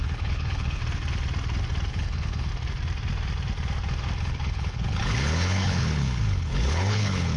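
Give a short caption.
1981 Honda Twinstar 200's parallel-twin engine idling steadily.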